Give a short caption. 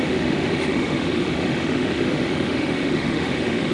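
Steady cabin noise of an Airbus A320 on its landing approach: an even rumble of engines and airflow heard from inside the cabin.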